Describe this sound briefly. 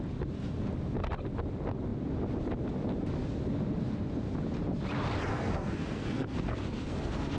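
Strong storm wind buffeting the microphone of a powerboat running through choppy water, over a steady rumble of the hull and waves.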